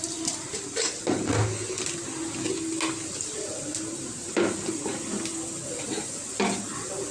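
Mustard seeds spluttering in hot oil in an aluminium kadai: sharp pops at irregular intervals, about eight over several seconds.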